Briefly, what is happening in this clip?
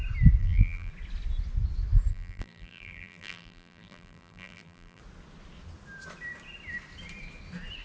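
Small birds chirping and singing, with short rising and falling notes throughout.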